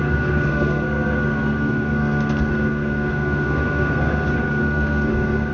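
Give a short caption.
Airbus A320 turbofan engines heard from inside the passenger cabin in flight.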